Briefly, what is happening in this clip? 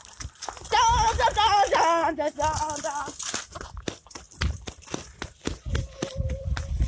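Kick scooter and a handheld phone moving fast along a concrete walkway: a steady run of clicks and knocks, with several loud gusts of wind on the microphone and short bursts of voices calling out.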